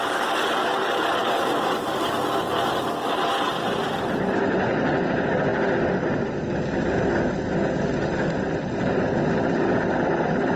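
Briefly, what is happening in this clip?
Chakri, a ground-spinner firecracker, spinning on a thali: a loud, steady hissing rush of burning powder and spraying sparks.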